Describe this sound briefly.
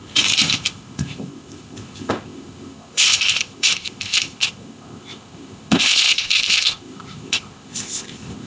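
Aluminium foil crinkling and rustling in irregular bursts as potato slices are pressed down onto a foil-lined baking pan.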